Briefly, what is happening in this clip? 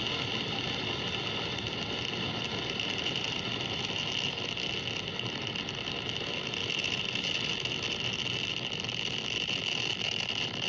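Falcon 9 rocket's nine Merlin first-stage engines firing during ascent just after liftoff, a steady unbroken rumble with no letup.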